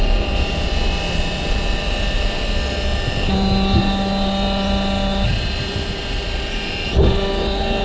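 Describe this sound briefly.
Hydraulic power pack of a cup sambarani press.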